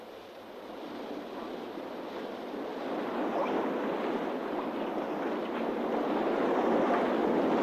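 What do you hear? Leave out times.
Broken ice and water grinding and rushing along the steel hull of a nuclear icebreaker forcing its way through Arctic pack ice.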